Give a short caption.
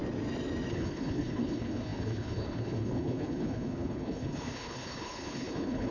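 Freight train boxcars rolling past with a steady rumble, their wheels squealing in thin high tones that come and go.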